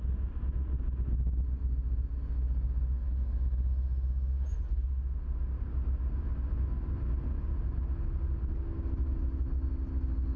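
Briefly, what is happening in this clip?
Nissan Skyline R33's RB25DET turbocharged straight-six and aftermarket exhaust heard from inside the cabin while driving at highway speed. There is a steady, loud, deep drone, and the engine note shifts slightly in pitch a few times.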